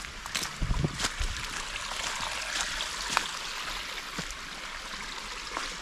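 Footsteps on a hiking trail, irregular steps about every half second to a second, over a steady rush of flowing water like a small creek. A low thump about a second in.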